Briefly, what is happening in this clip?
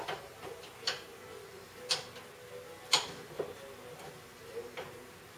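Irregular metallic clicks and taps from hands and tools working on a car's front hub and suspension: about seven sharp ones, unevenly spaced.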